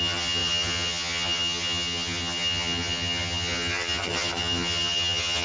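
A smoke alarm sounding a steady high-pitched tone, fading in the middle and clear again for the last two seconds, over a steady hiss with a few faint knocks about four seconds in.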